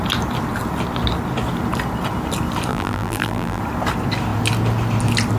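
Close-miked chewing of fast food: faint, scattered crunches and small mouth clicks, then a bite into a cheeseburger slider near the end.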